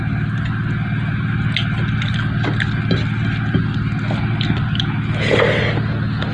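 Eating by hand from a metal plate: fingers mixing and scooping rice, and chewing, heard as scattered soft clicks and smacks. One sharper click comes about two seconds in and a brief louder rustle about five and a half seconds in, over a steady low hum.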